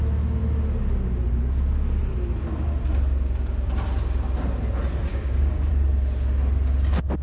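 Forklift engine running steadily while it lifts a truck's steel utility body, with a few scattered knocks and a quick cluster of sharp clicks near the end.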